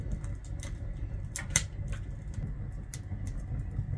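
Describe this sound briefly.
Wood burning in a wood stove, crackling and popping in irregular sharp snaps over a low rumble.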